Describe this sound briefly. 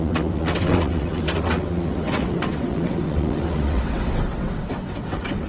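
Dump truck unloading soil: the engine hums steadily as the hydraulic tipper raises the bed, and the load slides out with a continuous rushing and many small clatters of clods and stones.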